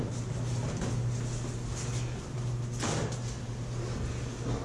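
Steady low machinery hum inside a wind turbine nacelle, with cardboard-box handling knocks and rustles at the start and again, louder, about three seconds in.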